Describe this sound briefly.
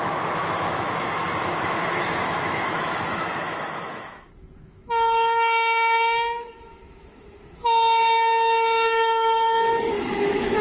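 Indian Railways express train passing at speed.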